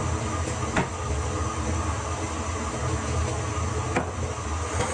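A steady mechanical hum and rumble, with two sharp knocks: about a second in, and again a little past the middle, as things are handled at a kitchen counter.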